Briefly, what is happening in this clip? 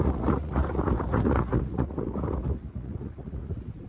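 Wind buffeting the phone's microphone in uneven gusts, a rumbling, rushing noise that rises and falls.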